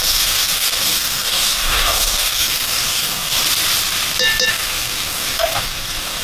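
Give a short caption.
Onions and spices frying in oil in a cast-iron kadai, sizzling steadily, with a spoon stirring and scraping against the pan now and then.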